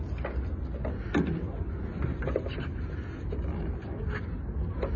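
Steady low rumble of wind on the microphone, with a few light knocks and scrapes as a large model airplane's airframe and landing gear are handled and set down on concrete; the sharpest knock comes about one and a half seconds in.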